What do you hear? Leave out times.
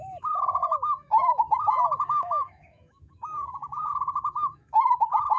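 Crossbred zebra dove (perkutut) cooing.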